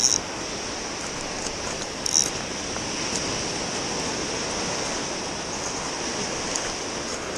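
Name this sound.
sea waves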